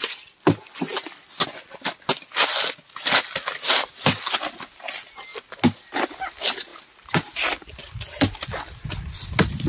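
Machete blade chopping repeatedly into a felled banana stem, cutting it up for pig feed: sharp, irregular chops, several close together at times. A low rumble comes in about seven seconds in.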